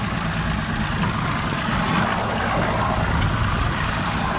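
Twin Mercury 200 outboard motors idling, a steady low rumble with an even hiss over it.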